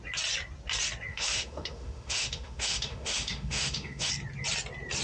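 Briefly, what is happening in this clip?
Socket ratchet with a 13 mm deep-well socket clicking as it backs a nut off a bolt.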